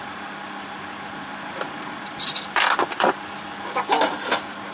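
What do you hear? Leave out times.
A hand file rasps across a small metal key clamped in a vise, in rapid repeated strokes. There are two runs of filing.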